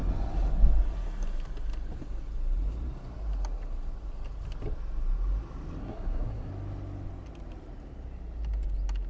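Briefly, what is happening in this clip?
Land Rover Defender 110 stuck across muddy ruts, its engine revving up in a few swells as the wheels spin. A deep, steady rumble sits underneath.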